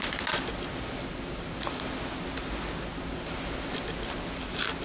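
Clear plastic protective film being peeled up off the wet back of an iPad and handled: a few sharp, crinkly clicks and snaps, in clusters near the start, about two seconds in, and near the end.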